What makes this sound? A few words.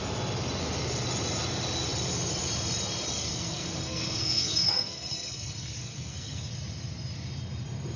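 freight train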